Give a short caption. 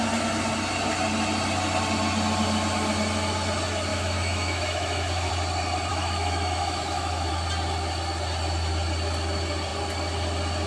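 Diesel truck engines running under load as a Mitsubishi Fuso tanker tows a stalled, overloaded small diesel truck up a steep climb.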